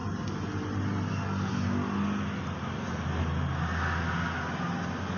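A motor vehicle engine running steadily close by, a low drone whose pitch shifts slightly.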